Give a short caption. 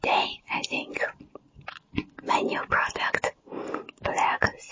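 Close-miked whispered speech with wet mouth and chewing sounds between the words.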